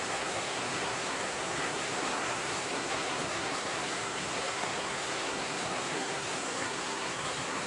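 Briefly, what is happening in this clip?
Heavy rain pouring down steadily on tiled roofs and wet pavement: an even, unbroken hiss.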